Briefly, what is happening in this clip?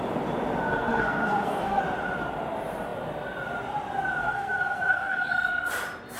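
TTC T1 subway train pulling into the station.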